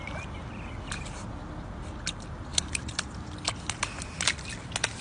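Golden retriever puppy pawing and biting at a shallow puddle in a wet concrete gutter: irregular sharp little splashes, snaps and taps over a low steady background rumble.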